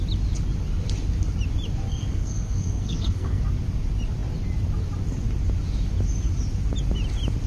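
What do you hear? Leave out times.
Domestic chicks peeping in short, faint high chirps.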